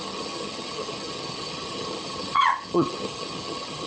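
Steady low room hiss, then about two and a half seconds in a short, high-pitched yelp that drops in pitch, followed at once by a lower, surprised "oj".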